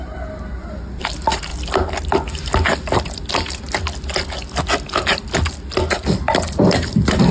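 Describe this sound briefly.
Wooden pestle pounding cooked fish into wet chili paste in a mortar.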